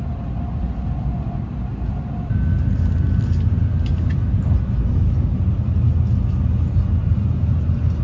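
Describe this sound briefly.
Shinkansen running at speed, heard from inside the passenger cabin: a steady low rumble with a faint whine.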